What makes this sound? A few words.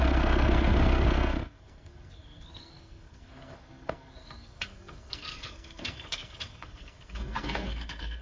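tractor engine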